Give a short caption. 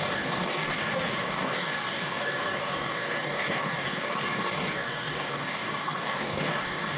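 KitchenAid electric hand mixer running steadily, its wire beaters whirring through a liquid egg-yolk, sugar and cornstarch base for pastry cream.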